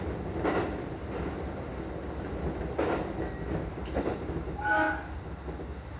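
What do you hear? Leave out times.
Electric train running over a steel truss bridge, heard from inside the car behind the cab: wheels clack over rail joints again and again over a steady rumble.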